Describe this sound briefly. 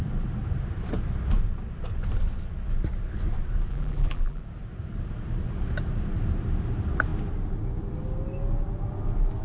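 Tesla Model X 100D driving on city roads, heard from inside the cabin: a steady low tyre and road rumble, with a faint whine that glides up and down in pitch as the car speeds up and slows, and a few light clicks.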